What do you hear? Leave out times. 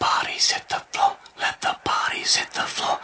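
A person whispering a quick run of short, hushed syllables, with a few sharp clicks among them.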